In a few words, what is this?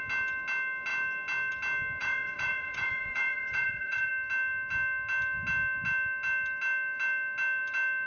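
level crossing bell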